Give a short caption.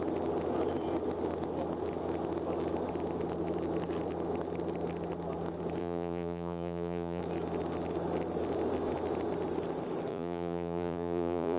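Cabin noise of a Bombardier Dash 8-Q400 turboprop in flight: the steady drone of its six-blade propellers, a low hum under a constant rushing noise.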